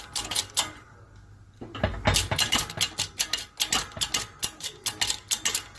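Rapid, irregular metallic clicking and ticking from a 12-ton shop press as its ram is brought down toward the differential pinion shaft, stopping for about a second roughly 0.9 seconds in.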